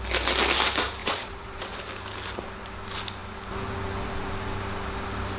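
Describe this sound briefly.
Cotton T-shirt being handled and shaken out close to the microphone.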